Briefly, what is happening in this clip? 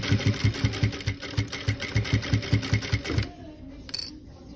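Sewing machine stitching a quilt binding down in two short runs.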